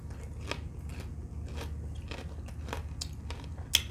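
Close-up chewing of a crispy breaded fried chicken strip, with irregular crunches and wet mouth sounds and one sharper crunch near the end.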